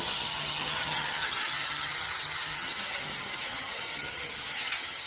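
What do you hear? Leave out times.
Small toy quadcopter drone's propellers and electric motors running as it flies and hovers, a high buzzing whine that wavers in pitch.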